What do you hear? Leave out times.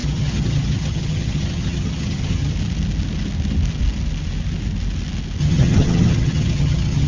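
A car driving on the highway.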